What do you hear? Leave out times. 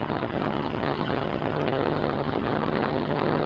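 Wind rushing over the microphone of a motorcycle riding at highway speed, about 84 on the speedometer, mixed with engine and road noise.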